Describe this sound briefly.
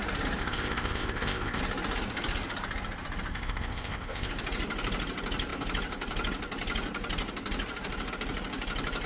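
A motor running with a fast pulsing.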